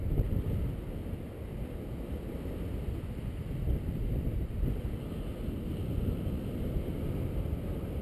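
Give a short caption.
Wind rushing and buffeting over the microphone of a paraglider pilot's camera in flight.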